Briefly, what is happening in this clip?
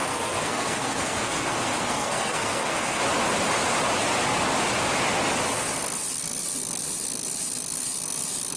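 Aircraft jet engines running on a carrier flight deck: a steady turbine whine that slowly falls in pitch.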